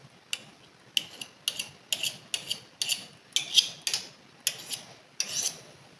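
Butter spitting and crackling as it melts in a hot non-stick frying pan: about a dozen short, sharp crackles in uneven succession, faint overall.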